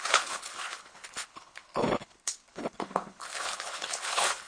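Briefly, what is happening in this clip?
Black plastic bubble mailer being slit open with a folding knife and unpacked, crinkling and rustling in irregular bursts.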